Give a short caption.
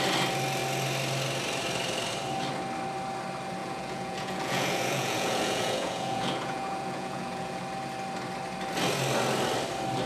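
Benchtop drill press motor running with a steady hum and whine while the bit bores into a small block of wood, the cutting noise swelling a few times as the bit is fed down.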